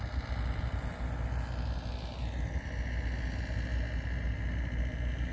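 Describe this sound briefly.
Diesel locomotive engines idling with a steady low rumble.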